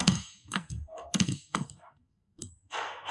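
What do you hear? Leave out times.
Computer keyboard keys and mouse buttons clicking at irregular intervals.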